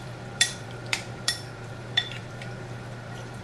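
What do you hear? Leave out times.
A metal spoon stirring marinated chicken pieces in a glass mixing bowl, clinking against the glass with short ringing taps at irregular moments, about seven in all.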